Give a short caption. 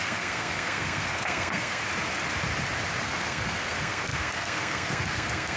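Heavy thunderstorm rain pouring steadily onto trees, leaves and a wooden deck.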